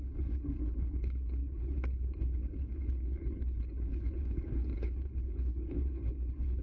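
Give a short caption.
Steady rumble of a bicycle ride: tyres rolling over brick pavers, with wind rumbling on the camera's microphone.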